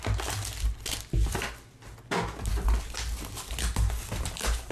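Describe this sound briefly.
Foil-wrapped trading card packs crinkling as they are unboxed and stacked on a table, with occasional dull thuds of boxes being handled.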